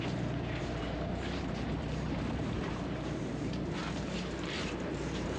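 Sportfishing boat's engine running steadily with a low drone, under rushing wind and water noise, with a few brief hissing sounds.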